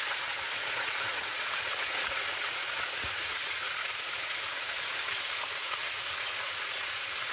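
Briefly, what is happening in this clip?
Pieces of hake frying in hot oil in a nonstick pan: a steady, even sizzle.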